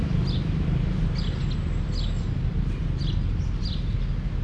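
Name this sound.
bird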